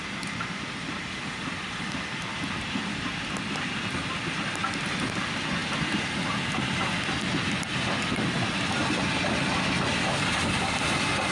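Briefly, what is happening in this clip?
A steam-hauled train passing.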